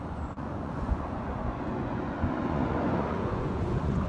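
Road traffic: a steady rush that swells a little past the middle and then eases off.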